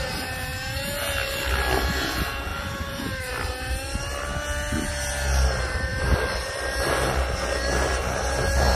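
Align T-Rex 600N nitro RC helicopter flying, its O.S. .55 HZ-R glow engine with tuned pipe and its rotors running, the engine pitch rising and falling several times.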